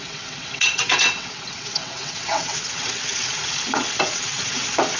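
Onions, tomatoes and ginger-garlic paste frying in oil in a non-stick kadai while a wooden spatula stirs them. A few sharp knocks come about a second in, then the sizzle grows louder as the mixture is worked around the pan.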